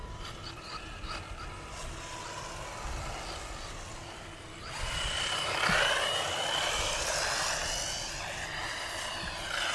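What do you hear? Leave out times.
Xinlehong RC car's electric motor and drivetrain whining, the pitch sweeping up and down over and over as the car speeds up and slows.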